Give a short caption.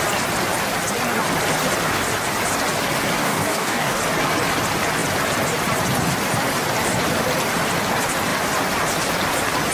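Calm water cave ambience: a steady wash of running water with small drips all through it.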